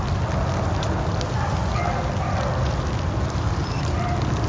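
Footsteps of a person and a dog on a leash on a muddy, leaf-covered path, scattered soft clicks over a steady low rumble, with a few faint high chirps near the end.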